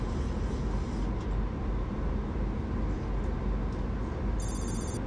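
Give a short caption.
Steady low cockpit noise of a Boeing 737-800 on approach: air rushing past the flight deck with the engines running underneath.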